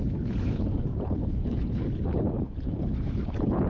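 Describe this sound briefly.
Steady wind buffeting the microphone, over the sloshing and splashing of feet and a basin moving through ankle-deep sea water.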